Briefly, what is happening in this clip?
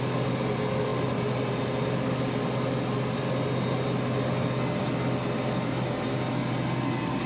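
Massey Ferguson tractor engine running steadily under ploughing load, heard from inside the cab; the engine note shifts in pitch a few times.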